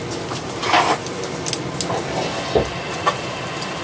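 Metal airgun parts being handled by hand on a workbench: scattered light clicks and taps, the loudest about a second in.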